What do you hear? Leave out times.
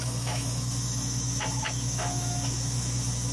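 Steady low hum of a Dimension RxL clinical chemistry analyzer running.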